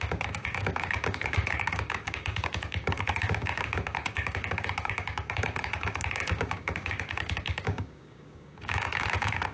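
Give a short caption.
Mechanical keyboard with lubed Akko CS Lavender Purple tactile switches in a tape-modded case filled with polyfill and foam, typed on fast: a dense, unbroken run of keystrokes.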